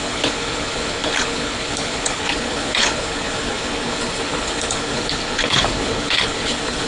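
Scattered faint clicks of a computer keyboard and mouse, a dozen or so at irregular intervals, over a steady low hiss.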